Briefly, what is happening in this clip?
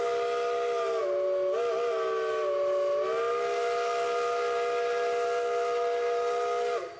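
Shay geared steam locomotives working past with a dense rumble and hiss.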